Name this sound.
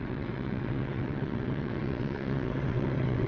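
motorboat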